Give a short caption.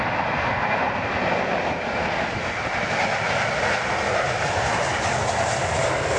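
Airbus A321-231's twin IAE V2500 turbofan engines at takeoff thrust.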